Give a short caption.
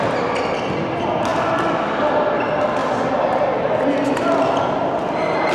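Badminton rackets striking shuttlecocks in rallies, sharp clicks again and again, over the steady chatter of players in a large echoing sports hall.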